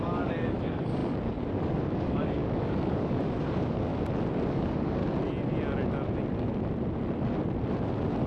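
Wind buffeting the microphone: a steady, loud rumble that eases slightly near the end, with faint voices in the distance.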